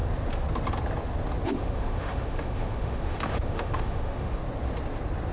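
A few light clicks and knocks as cables and a small plastic modem unit are handled under a truck's dashboard, the sharpest knock about one and a half seconds in and another little cluster about three and a half seconds in. A steady low background rumble runs under them.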